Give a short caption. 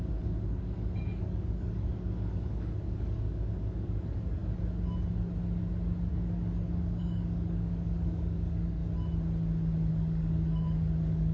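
Scania K230UB bus's diesel engine.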